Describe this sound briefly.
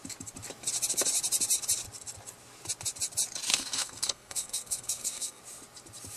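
Foam finger dauber rubbed and dabbed over a strip of paper in quick strokes, a dry scratchy brushing that comes and goes in runs, as ink is blended onto the paper.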